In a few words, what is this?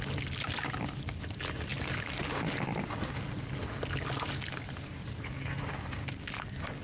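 crumbling dirt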